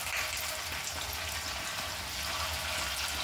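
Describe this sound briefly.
Rice-and-potato tikkis shallow-frying in hot oil in a pan: a steady sizzle with a few sharp clicks.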